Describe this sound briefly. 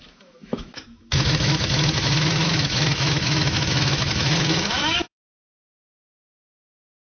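Heavy-duty pneumatic impact wrench running on a trailer wheel's lug nut to loosen it for wheel removal.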